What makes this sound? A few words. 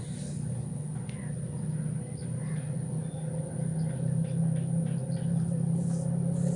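engine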